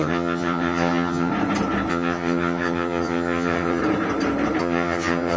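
Electric motor of an automatic chappal-cutting press machine running steadily with a constant hum, over a run of rapid light clicks and one sharper click near the end.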